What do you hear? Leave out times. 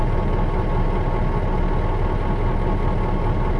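2002 Mitsubishi Fuso Aero Bus KL-MS86MP's diesel engine idling steadily, at an even, unchanging pitch.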